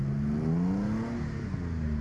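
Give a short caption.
Off-road 4x4's engine revving up and down over and over as it crawls over rock, its pitch rising and falling with each push of the throttle.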